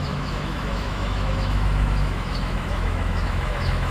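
Engine of a lowered custom semi-truck rolling slowly closer, a steady low rumble that grows a little louder.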